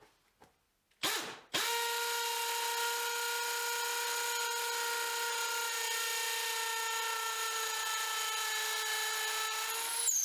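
Makita DTP141 cordless 4-mode impact driver in percussion (hammer-drill) mode, drilling into brick. It gives a short blip, then runs as a steady high whine for about eight seconds, its pitch sagging slightly under load, before stopping near the end.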